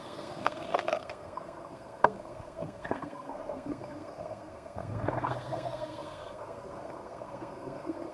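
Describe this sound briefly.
Scuba diver breathing through a regulator, heard underwater.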